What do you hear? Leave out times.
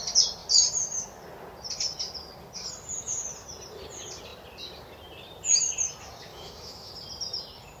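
Small songbirds singing.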